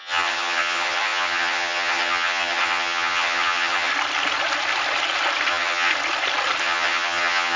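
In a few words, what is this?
waterfall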